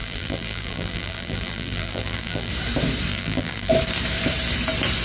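Thin potato slices sizzling in a little hot oil in a stainless steel frying pan while more slices are laid in: a low, steady sizzle with a few small soft ticks.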